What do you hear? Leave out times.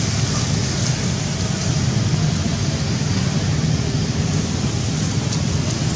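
Steady low rumbling outdoor noise, with faint short chirps now and then.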